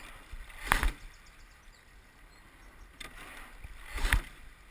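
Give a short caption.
Rowing pair under way at a steady, easy stroke rate.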